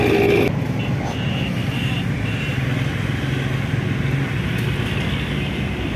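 Motorcycle engine running close by, cut off abruptly about half a second in. Afterwards a quieter, steady low engine hum, with a few short high chirps.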